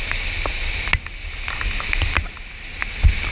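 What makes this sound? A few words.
rain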